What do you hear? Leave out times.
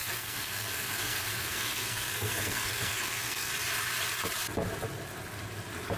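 Chicken pieces sizzling as they fry in a pan, with a wooden spatula now and then knocking and scraping as they are turned.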